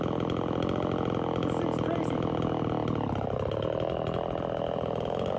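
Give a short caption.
Homelite two-stroke chainsaw running at a steady speed.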